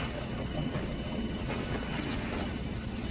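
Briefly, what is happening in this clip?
Dense insect chorus: a steady, high-pitched shrill buzz that grows slightly louder.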